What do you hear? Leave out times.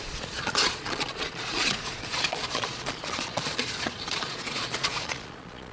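Bike parts being unpacked from a small cardboard box: cardboard and plastic bags rustling and crinkling, with scattered sharp clicks of small parts being handled.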